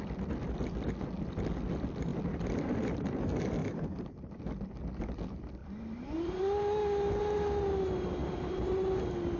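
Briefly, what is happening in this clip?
Electric ducted fan of an 80 mm Freewing Avanti RC jet whining at part throttle, dropping in pitch as the throttle is pulled back.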